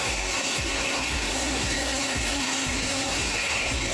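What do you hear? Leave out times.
Resemin Raptor 55 2R long-hole drill rig drilling rock with a 64 mm bit: loud, steady machine noise with a constant hum.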